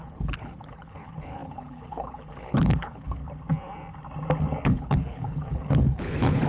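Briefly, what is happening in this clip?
Rush of wind and water around a Laser dinghy sailing fast in strong gusts.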